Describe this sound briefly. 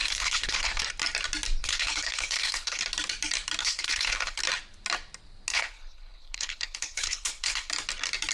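Rattling antlers clashed and ground together in fast clicking, clacking bouts, imitating two whitetail bucks sparring to call in a buck.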